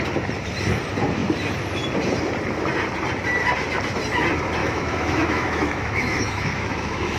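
Loaded self-loader truck carrying a Cat 320D excavator rolling slowly through flooded potholes: a steady low engine rumble under the noise of tyres in muddy water, with scattered rattles and short squeaks from the loaded deck and chassis.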